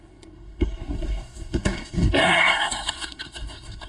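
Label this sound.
cat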